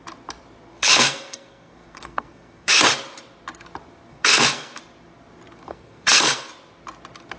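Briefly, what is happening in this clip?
Aplus D5416 cordless battery-powered carpet stapler firing staples into a wooden board.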